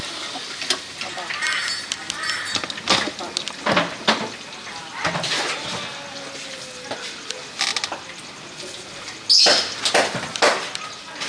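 Scattered clinks and knocks of bowls and utensils being handled and set down on a table, the loudest cluster of sharp knocks about nine and a half seconds in, with faint voices in the background.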